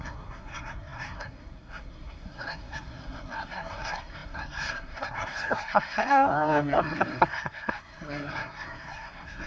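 A large flock of geese calling as it circles overhead: many overlapping honks and cackles, with a louder burst of calls about five and a half to seven and a half seconds in.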